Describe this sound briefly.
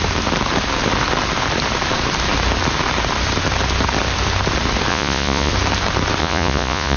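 Heavy rain falling on an umbrella overhead: a dense, steady hiss of drops.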